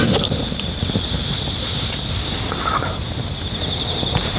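Crickets chirring in a steady, continuous high trill, with a few faint clicks.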